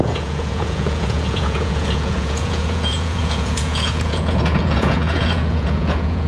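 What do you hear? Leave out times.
Komatsu PC40 mini excavator's diesel engine running steadily under working load, with a scattering of sharp knocks and clanks as it digs out tree stumps.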